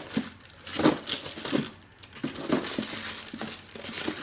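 Packaging crinkling and rustling in hands as a wax melt is taken out and unwrapped, in irregular crackles with a few sharper ticks.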